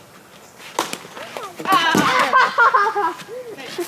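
A single sharp crack of a plastic wiffle ball bat hitting the ball about a second in, followed a second later by a duller knock and kids shouting.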